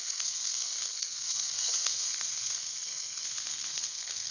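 Beef chop sizzling in olive oil and butter in a ridged grill pan: a steady frying hiss with a few small pops, just after it was turned onto its second side.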